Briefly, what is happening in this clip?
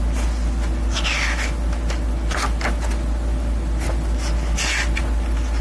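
Stiff paper and glossy card rustling and sliding under hands as a book is lifted and a postcard booklet is opened, in four short bursts.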